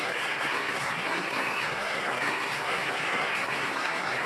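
Applause from a small audience, many hands clapping steadily.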